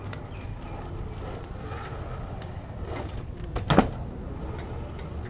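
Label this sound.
BMX bike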